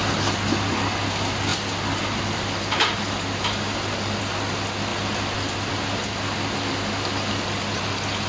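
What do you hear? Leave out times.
Steady rain falling, an even hiss.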